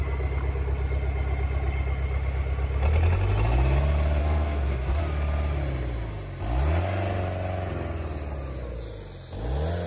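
Freshly rebuilt Isuzu four-cylinder diesel engine running on a stand. It idles steadily for about three seconds, then is revved up and let back down several times.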